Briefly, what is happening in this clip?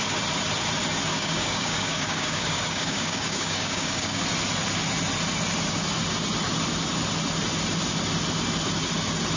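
Plastic extrusion line for lollipop sticks running: a steady low machine hum under a constant high hiss.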